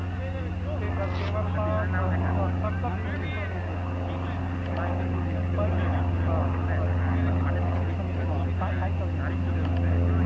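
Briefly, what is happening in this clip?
A steady low mechanical drone, like a running motor, holding one pitch throughout, with faint scattered voices of people talking on the field.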